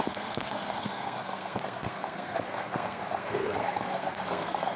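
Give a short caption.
Small battery-powered DC motor of a home-made toy car running as it drives over rough ground: a faint steady hum under a crackly rolling noise, with scattered clicks from the wheels over grit.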